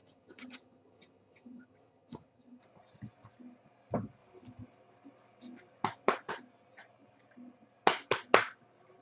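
Sharp clicks or taps, a few scattered and then two quick runs of three about five and a half and eight seconds in, over a faint steady hum.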